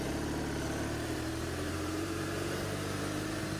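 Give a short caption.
Engine of the filming vehicle heard from onboard, climbing a mountain road, its pitch rising and falling repeatedly as the throttle opens and eases, over steady wind noise.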